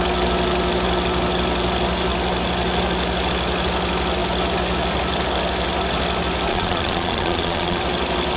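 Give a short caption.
Steady mechanical whirring and clatter of a motor-driven 8mm film mechanism running at an even speed, with a fixed hum that does not change with the picture.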